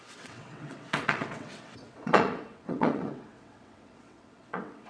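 A series of about five sharp knocks and clatters, one to two a second, the loudest a little past two seconds in.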